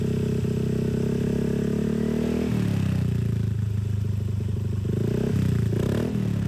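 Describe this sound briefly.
Honda Vario 150's single-cylinder scooter engine revved through a CLD Racing New C3 Oval aftermarket exhaust with a half baffle. It is held at a raised rev.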